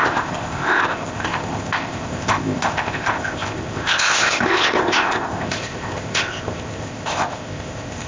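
Irregular knocks and clatter of a wooden construction palisade being taken down, with a denser run of rattling clatter about halfway through.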